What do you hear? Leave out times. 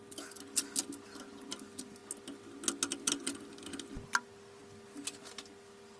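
Scattered clicks and scrapes of a screwdriver and small parts against the metal terminal box of a three-phase electric motor, over a faint steady hum.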